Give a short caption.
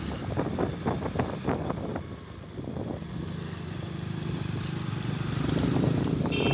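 Small motorcycle engine running steadily while riding along a rough rural lane.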